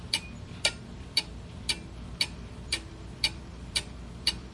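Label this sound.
clock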